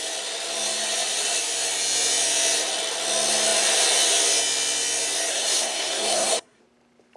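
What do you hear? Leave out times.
Abrasive chop saw cutting through steel: the motor's steady whine and the disc's gritty grinding, its level easing and rising a few times as the cut loads the blade.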